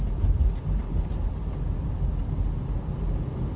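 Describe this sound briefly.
Steady low rumble of a car driving on a wet road, heard from inside the cabin, with a few faint clicks.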